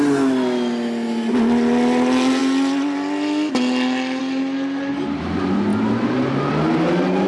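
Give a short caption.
Racing car engines at high revs, several cars in turn: revs climb in long pulls and drop back.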